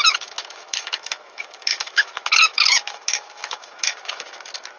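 Torque wrench ratchet clicking in quick, faint runs of short, squeaky clicks as the differential carrier bolts are tightened toward 210 foot-pounds.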